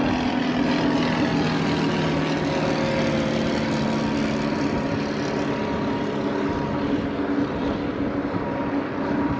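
Small propeller aeroplane taking off, its engine giving a steady drone.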